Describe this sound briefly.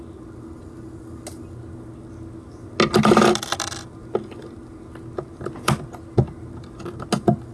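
Plastic Lego bricks clattering and clicking.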